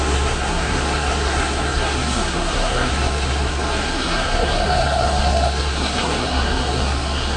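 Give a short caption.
Low, steady engine rumble from idling diesel coaches, with a thin wavering tone that steps up and down above it.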